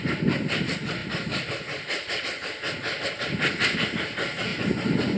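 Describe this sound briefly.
Industrial steam saddle-tank locomotive going by with a train of goods wagons and a brake van: exhaust chuffs and wagon wheels clattering over rail joints.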